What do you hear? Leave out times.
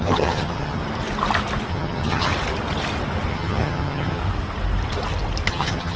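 Steady sound of river water and wind at the bank, with a few short sharp clicks scattered through.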